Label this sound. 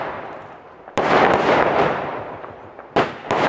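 fireworks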